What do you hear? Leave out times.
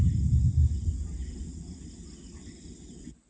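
Steady chorus of night insects.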